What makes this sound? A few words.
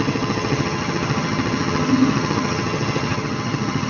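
lathe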